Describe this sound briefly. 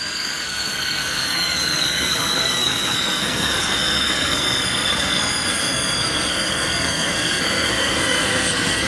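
Homemade model turbojet engine running on a test stand: a steady jet rush under a high-pitched turbine whine.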